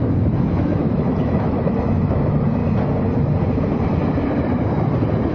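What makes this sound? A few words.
freight train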